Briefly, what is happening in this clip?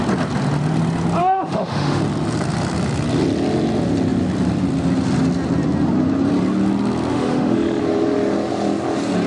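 Several eight-cylinder demolition derby car engines revving up and down, with a few sharp bangs from cars hitting each other.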